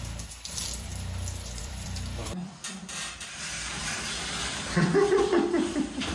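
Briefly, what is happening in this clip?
Water spraying from a handheld shower head on a camper van, over a steady low hum.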